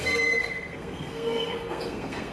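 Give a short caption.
R160-series New York subway train rolling slowly past, its steel wheels squealing over a steady rail rumble.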